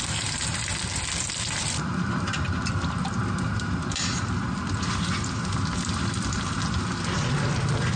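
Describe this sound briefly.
Tomato slices sizzling and crackling in hot oil in a small nonstick frying pan on a gas burner.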